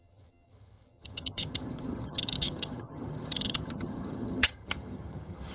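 A camera going off, starting about a second in: a high rising whine like a flash charging, sharp clicks, two short bursts of rapid clicking, and a last sharp shutter click near the end, over a low steady hum.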